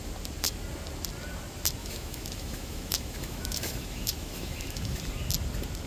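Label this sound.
footsteps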